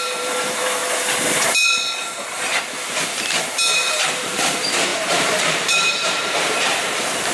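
Prussian P8 steam locomotive (38 2267) working through the station with steam hissing. A sustained high ringing tone sounds over the first couple of seconds, then the exhaust chuffs in a regular beat of about two a second. The sound cuts off abruptly near the end.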